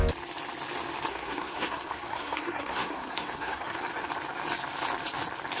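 Pot of curry with bamboo shoots simmering on a gas stove: a steady bubbling hiss with many small pops and ticks.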